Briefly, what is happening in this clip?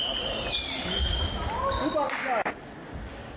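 Table tennis balls clicking back and forth on table and bats in rallies, short sharp ticks at an uneven pace, echoing in a large sports hall, with low thuds of footwork and voices around the hall.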